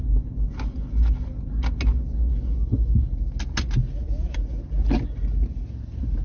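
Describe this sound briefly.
Low, steady rumble of an idling car heard from inside its cabin.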